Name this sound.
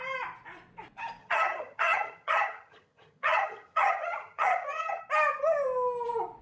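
dog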